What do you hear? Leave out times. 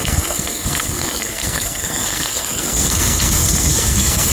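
Bicycle tyres rolling over a gravel trail, with a steady low rumble and scattered small clicks and rattles.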